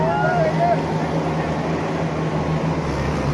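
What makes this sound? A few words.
tractor engine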